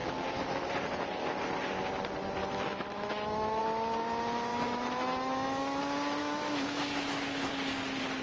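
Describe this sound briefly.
Sport motorcycle engines being revved.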